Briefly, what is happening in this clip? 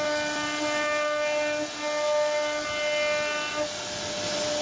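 CNC router spindle running with a steady high whine while its bit cuts into a wooden door panel, over a hiss of cutting.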